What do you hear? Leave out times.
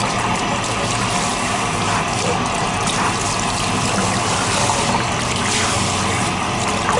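Handheld shower head spraying a steady stream of water onto a wet dog's coat and the bathtub, rinsing out shampoo.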